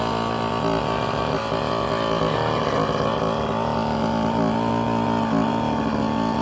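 Gasoline-engine hybrid multirotor drone in flight: its engine and propellers running steadily, a sustained sound of several pitches held throughout.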